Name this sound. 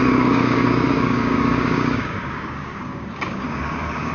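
motor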